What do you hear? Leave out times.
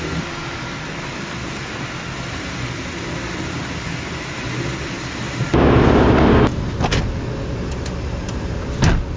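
A few sharp knocks.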